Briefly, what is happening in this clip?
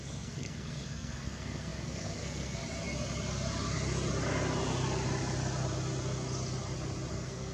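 A motor vehicle passing by.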